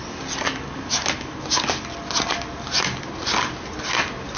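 Playing cards dealt one at a time off a deck onto a cloth card mat, a short light snap for each card, about two a second.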